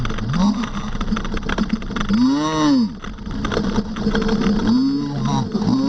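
Loud steady rushing of wind and trail noise on a mountain-bike camera's microphone, starting suddenly just after the start. Over it, a pitched sound rises and falls four times.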